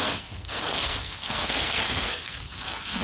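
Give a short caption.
Dry fallen leaves rustling and crunching in irregular bursts as they are scooped up by hand and pressed down into a plastic bucket, with a few dull low thumps.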